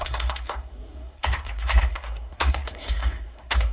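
Computer keyboard typing: quick runs of keystrokes in four short bursts, with brief pauses between.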